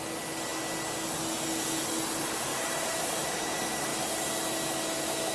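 Several water-damage air movers (carpet-drying blower fans) running together: a steady rush of air with a faint hum in it. The hum jumps to a higher pitch about two and a half seconds in.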